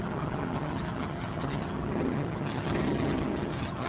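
Busy outdoor market din: a steady mix of background noise with faint distant voices and a run of light scraping clicks.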